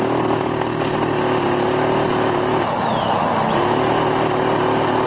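Off-road go-kart's engine running steadily as the kart drives along, with a brief dip about three seconds in before it picks back up. The owners say its valves are bent.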